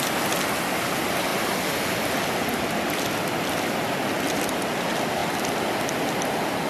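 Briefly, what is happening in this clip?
Ocean surf washing onto a sandy beach, a steady even rush of water with no breaks.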